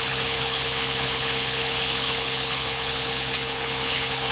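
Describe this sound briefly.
Hypertherm Powermax30 AIR plasma cutter cutting 1/8 inch steel plate: a continuous, even hiss of the cutting arc and air jet over a constant steady hum.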